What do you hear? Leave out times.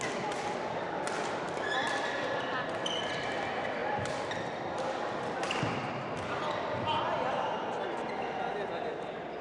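Badminton rally: repeated sharp racket strikes on the shuttlecock, irregularly spaced, over a steady babble of many voices echoing in a large sports hall.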